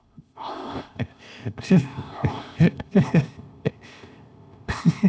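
A person coughing in short, sharp bursts: a fit of about five coughs, then two more near the end.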